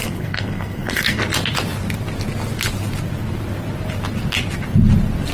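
Plastic piping bag crinkling and crackling in the hand as slime is squeezed out of it, in faint scattered short crackles: a quick cluster about a second in, the sharpest one about three-quarters of the way through. A soft low thump follows shortly after.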